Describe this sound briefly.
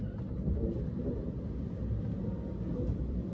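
Running noise of a JR West 289 series electric train heard from inside the carriage, a steady low rumble as it pulls into a station alongside the platform.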